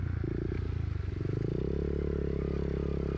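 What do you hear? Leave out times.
SSR pit bike's single-cylinder four-stroke engine running as it is ridden, its pitch climbing a few times early on as the throttle opens.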